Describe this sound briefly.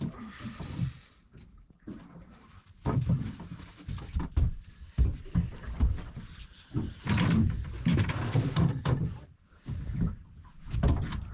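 Irregular knocks, bumps and rustles from a landing net and gear being handled at the stern of a small fishing boat.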